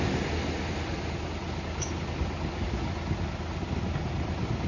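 Large farm tractor's engine idling steadily, with surf washing up the sand.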